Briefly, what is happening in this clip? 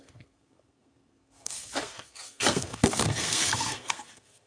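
Rustling, scraping handling noise in irregular bursts, with a few sharp clicks between them, as the recording phone is handled and moved about.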